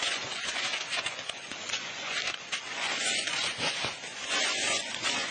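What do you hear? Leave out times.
Fresh palm fronds rustling and crackling as they are dragged and their leaflets woven by hand into a mat, a dense run of small crackles and scrapes.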